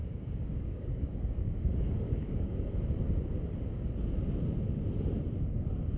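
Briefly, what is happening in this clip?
Wind buffeting the microphone of a paraglider pilot's camera in flight: a steady low rumbling noise that swells and eases.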